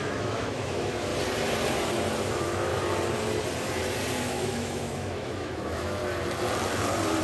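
Several dirt-track race cars running laps together on a clay oval, their engines blending into one steady, loud drone.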